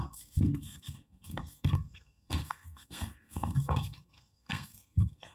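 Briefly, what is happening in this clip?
Wooden rolling pin rolling out atta dough on a round wooden board.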